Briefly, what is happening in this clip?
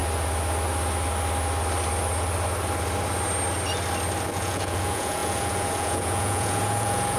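Steady loud drone of engines and machinery on an airport ramp around a parked airliner: a low rumble that rises and falls in level now and then, with a steady high-pitched whine running through it.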